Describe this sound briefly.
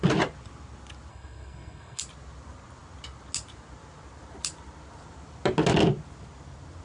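Handling noise while a steamed eco-print bundle of wool blanket and scarf is opened: scattered knocks and a few sharp clicks.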